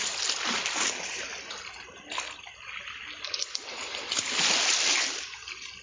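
Small waves washing up a pebble beach and drawing back, the wash swelling and fading, loudest about four and a half seconds in, with a few faint clicks of stones.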